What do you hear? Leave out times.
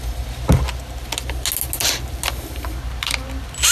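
Keyless chuck of a cordless drill ratcheting in quick bursts of clicks as it is twisted by hand to tighten a drill bit.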